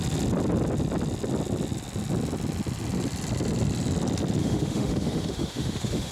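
Small twin-cylinder vertical model steam engine (TVR1a) running steadily on steam from a model Yarrow boiler, a busy mechanical chatter with a steady high hiss over it.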